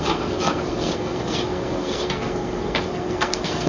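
Fabric scissors cutting through cotton Ankara cloth: a run of short, soft snips at an uneven pace.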